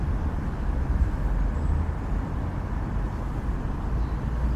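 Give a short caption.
Outdoor town ambience: a steady low rumble.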